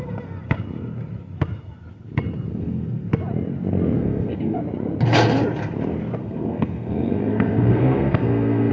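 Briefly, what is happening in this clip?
Basketball dribbled and bouncing on an outdoor asphalt court during one-on-one play: many short sharp knocks at an uneven pace.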